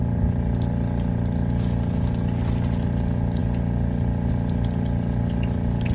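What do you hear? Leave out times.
Floured chunks of snapping turtle meat sizzling and crackling in shallow oil in a skillet over a gas burner, over a steady low rumble.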